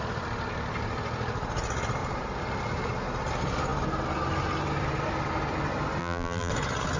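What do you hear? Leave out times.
Diesel tractor engines working under load in deep mud: a Mahindra 255 two-wheel-drive tractor's two-cylinder engine and a Sonalika DI-740's three-cylinder engine straining to pull an overloaded trolley that is stuck.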